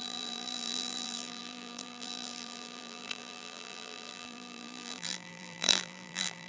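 Homemade 12 V mini electric screwdriver, a small geared DC motor, running with a steady whine. About four and a half seconds in its hum drops in pitch as it drives a screw into a wooden block, with a few loud clicks.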